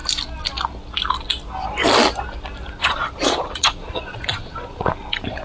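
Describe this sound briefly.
Close-miked mouth sounds of a person biting into and chewing braised pork belly: a string of short bites and chewing sounds.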